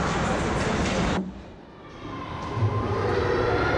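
Ice hockey arena game noise: a loud, steady wash of skates on ice and crowd sound. It drops away suddenly for under a second about a third of the way in, then returns.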